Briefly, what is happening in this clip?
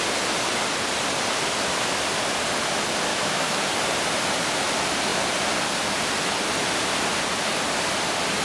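Steady, even rush of mountain water from a stream or falls in the gorge below the trail.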